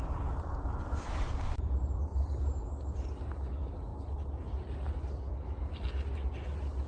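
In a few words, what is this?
ambience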